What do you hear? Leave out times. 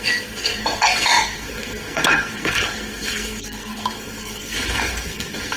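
Kitchen dishes and utensils clinking and clattering as they are handled and set down on a worktop: a string of separate knocks and clinks, a few of them ringing briefly.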